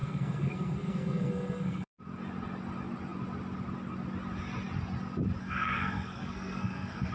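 Steady rumble of road traffic. The sound drops out completely for a moment a little under two seconds in. About five seconds in there is a single knock, then a brief higher sound.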